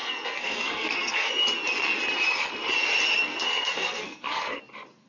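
Hard containers being shuffled and slid around on a hard surface: a continuous scraping rattle with many small clicks. It stops about four seconds in, then comes one last short scrape and a click.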